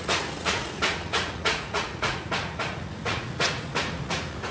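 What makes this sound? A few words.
ticking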